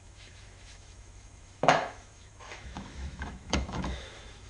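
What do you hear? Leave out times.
Handling noise.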